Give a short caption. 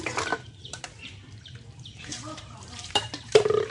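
Metal pots, a dark wok and steel plates clattering and scraping as they are scrubbed and rinsed by hand.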